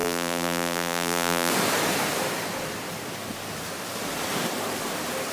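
Small sea waves breaking and washing up a sandy beach. The rush of surf swells to a peak about one and a half seconds in, eases off, then swells again more softly near the end.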